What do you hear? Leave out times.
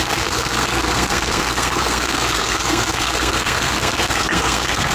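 Spaghetti and tomato sauce frying in a pan, a steady sizzle.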